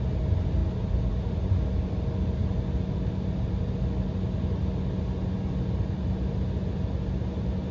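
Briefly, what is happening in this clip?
Steady cabin rumble of an Embraer ERJ-175 taxiing on the ground, its engines at idle, with an even low hum and a few light thumps.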